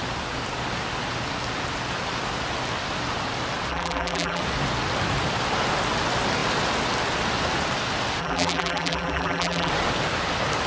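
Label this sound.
rain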